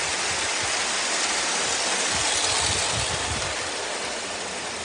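Live-steam O gauge model locomotive passing with its train: a steady steam hiss that swells about halfway through, then fades as it goes by.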